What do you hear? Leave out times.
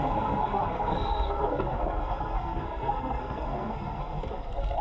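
Underwater sound of scuba breathing.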